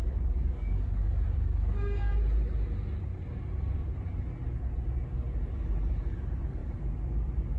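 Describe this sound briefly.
Lorry diesel engines rumbling at low revs.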